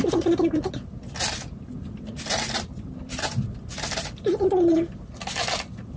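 Trigger spray bottle squirting water onto hair in several short hissing sprays, about a second apart.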